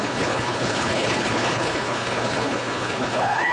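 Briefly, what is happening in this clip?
Gentle surf washing steadily on the beach.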